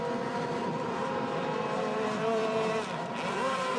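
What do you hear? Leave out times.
Several radio-controlled offshore racing boats' engines whining together at high revs, their pitches rising and falling as the boats pass and turn.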